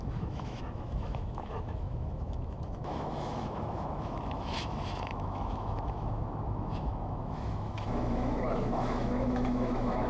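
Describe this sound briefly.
Outdoor background noise with a low rumble.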